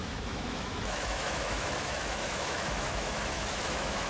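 Steamboat Geyser erupting: a loud, steady rushing of its column of water and steam, growing hissier from about a second in.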